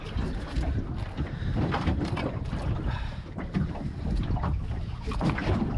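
Wind buffeting the microphone on a small open boat at sea, a loud uneven rumble, with scattered short knocks and rustles from handling on deck.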